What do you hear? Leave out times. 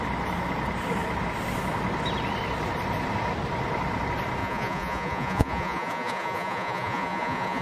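Double-decker coach engine running as the bus rolls slowly across a lot.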